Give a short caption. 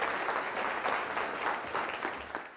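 Audience applauding, many hands clapping together.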